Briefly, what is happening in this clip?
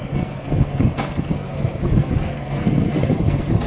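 Steady low rumbling outdoor background noise with a faint steady low hum underneath; no voices.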